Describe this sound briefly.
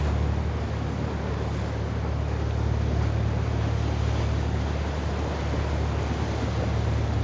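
Viking 80 Convertible sportfishing yacht's twin diesel engines running at speed as a steady low hum, under the rush of the hull's spray and breaking waves.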